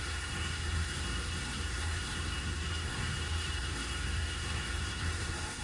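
Steady electrical hum and buzz with hiss, a low drone with many evenly spaced overtones, unchanging throughout.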